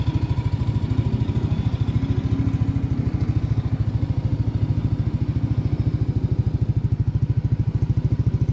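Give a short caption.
Yamaha NMAX 155's single-cylinder four-stroke engine idling steadily through an MT8 Racing aftermarket exhaust, a constant even hum with no revving.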